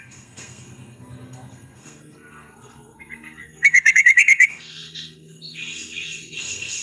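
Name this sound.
bulbul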